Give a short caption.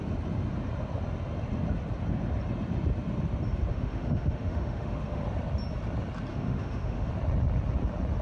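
New Intercity Fleet D-set double-deck electric train running steadily as it pulls out and draws away.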